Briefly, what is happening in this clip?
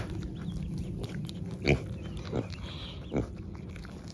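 Goat chewing and mouthing close to the microphone: a few short, sharp sounds spaced out.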